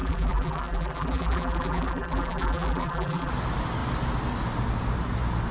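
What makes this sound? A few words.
traffic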